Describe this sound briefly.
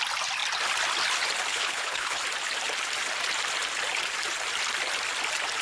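A forest stream flowing and splashing in a steady rushing hiss, a nature recording presented as a KISSonix HDFX 3D-audio demonstration.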